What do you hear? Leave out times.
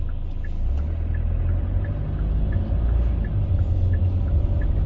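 A car being driven.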